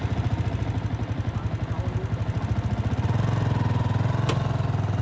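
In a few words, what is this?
motorcycle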